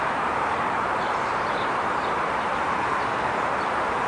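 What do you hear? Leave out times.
Steady outdoor ambient noise: an even hiss with no distinct events, and a few faint high chirps.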